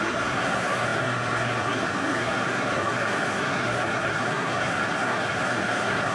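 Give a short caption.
Turbocharged Ford 5.0 V8 of a 1988 Mustang running on a chassis dyno, held at a steady speed for most of the time.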